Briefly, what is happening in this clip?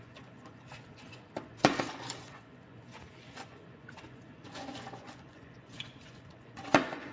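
Torn cabbage leaves being tipped and tossed from a bowl into an aluminium pot of broth: soft splashing, with about six sharp clinks against the pot spread through.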